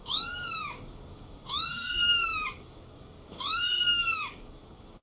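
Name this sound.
kitten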